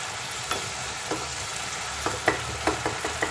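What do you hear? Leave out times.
Chopped tomatoes and onions sizzling in oil in a non-stick pan, frying down until they soften and mash. A wooden spatula stirs them, scraping and tapping against the pan at irregular moments over the steady sizzle.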